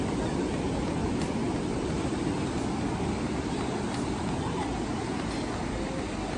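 Surf breaking over reef rocks and sand, heard as a steady low rushing rumble.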